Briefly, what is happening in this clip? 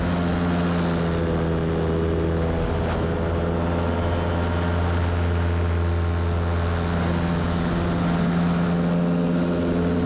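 Paramotor's two-stroke engine and propeller droning steadily in flight.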